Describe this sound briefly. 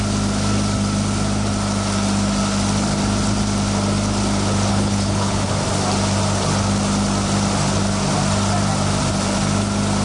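Motorboat engine running at a steady speed.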